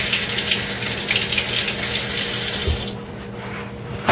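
Kitchen tap running into the sink as a spatula is rinsed under it, shutting off about three seconds in. A single short knock near the end.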